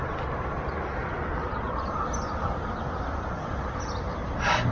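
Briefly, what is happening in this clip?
Steady outdoor noise beside a road.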